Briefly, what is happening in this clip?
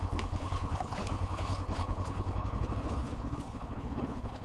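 Tractor engine running steadily.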